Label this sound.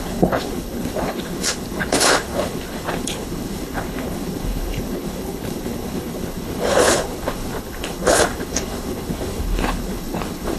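eating noodles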